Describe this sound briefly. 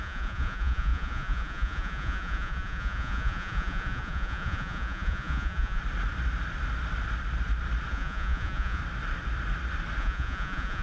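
Motorcycle cruising at highway speed, heard from on the bike: a steady rush of wind on the microphone over engine and road noise, with no change in pace.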